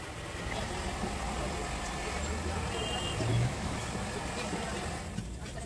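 Steady low rumble and hiss of background noise, swelling a little midway, with faint voices.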